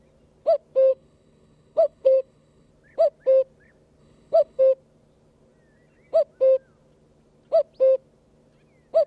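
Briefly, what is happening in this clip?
Cuckoo calling a two-note "cu-coo" about fifteen times at steady intervals.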